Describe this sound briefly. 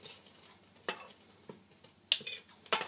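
Sunflower seeds being stirred with a spoon in a dish.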